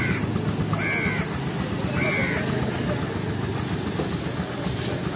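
A crow cawing, four harsh calls about a second apart with a pause before the last, over the low steady rumble of street traffic.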